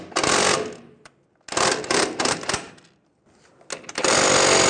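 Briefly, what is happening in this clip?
A few short knocks.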